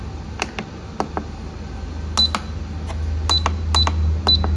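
Control-panel buttons of a Life Element natto maker being pressed: a series of soft clicks, several of them with a short high beep, as the timer is stepped up to 2 hours. A low hum swells underneath in the second half.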